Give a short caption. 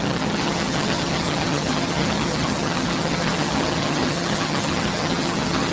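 Steady rushing of water pouring over a low concrete weir into a channel.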